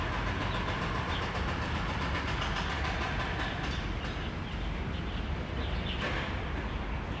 Lingya District - In the park
In the park, Sony ECM-MS907, Sony Hi-MD MZ-RH1